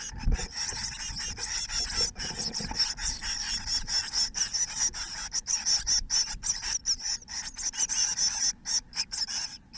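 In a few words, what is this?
bird chicks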